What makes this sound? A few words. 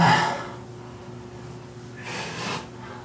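breathing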